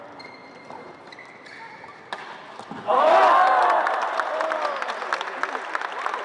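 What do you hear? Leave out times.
Badminton rally: sharp smacks of rackets on the shuttlecock, with shoe squeaks on the court floor and a murmuring crowd.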